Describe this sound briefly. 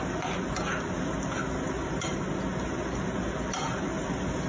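A utensil stirring garlic, pine nuts and whole spices frying in olive oil in a skillet, with a few sharp clicks against the pan.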